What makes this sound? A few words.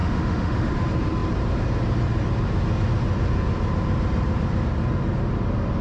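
engine room machinery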